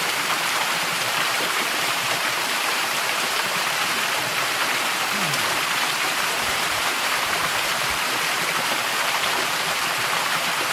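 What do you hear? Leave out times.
Small mountain waterfall pouring down a rock face into a pool.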